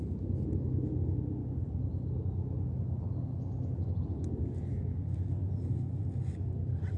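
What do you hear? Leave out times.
Wind buffeting an outdoor microphone as a steady low rumble.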